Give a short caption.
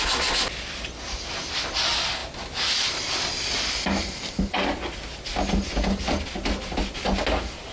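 Paper towel wet with isopropyl alcohol scrubbing and wiping the plastic case of an Apple Lisa computer, in uneven bursts of rubbing with a few sharp knocks.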